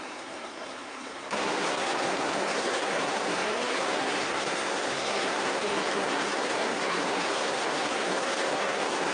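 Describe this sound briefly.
Heavy rain hissing steadily.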